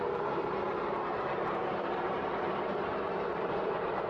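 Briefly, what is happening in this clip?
Steady drone of a helicopter's engine and rotor, holding at a constant level with a few held pitches.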